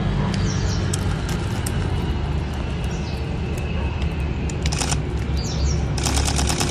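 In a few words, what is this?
camera shutter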